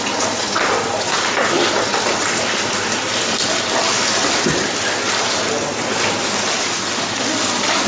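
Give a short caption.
Egg sizzling in a hot frying pan as it is stirred with a wooden spatula: a steady crackling hiss.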